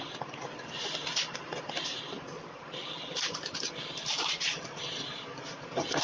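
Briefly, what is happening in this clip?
A steel marking knife and a thin blade scraping and scoring wood by hand.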